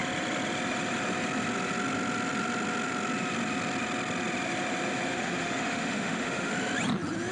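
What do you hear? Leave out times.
Whine of a WLtoys K989 remote-control car's electric motor and gears running at speed, with tyre and road noise, heard from a camera riding on the car.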